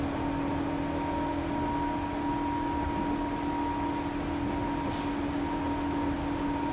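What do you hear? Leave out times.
Electric commuter train running at steady speed, heard from inside the carriage: continuous rumble and rail noise under a steady hum that holds its pitch.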